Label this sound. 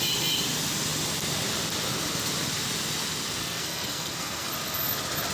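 traffic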